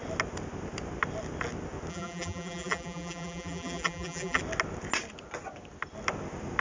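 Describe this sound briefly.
Tin snips clicking in small, irregular bites into a thin metal lamp-socket bracket.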